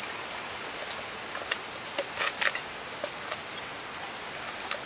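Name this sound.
insect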